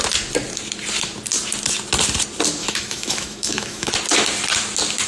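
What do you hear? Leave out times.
A deck of tarot cards being handled and shuffled: irregular soft clicks and flicks of the cards throughout.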